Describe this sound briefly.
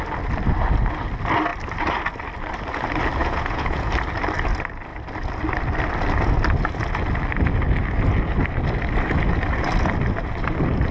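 Mountain bike rolling downhill over rocky, loose-gravel trail: tyres crunching over stones and the bike clattering on the bumps, with wind rumbling on the microphone.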